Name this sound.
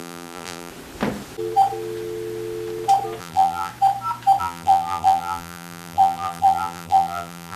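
telephone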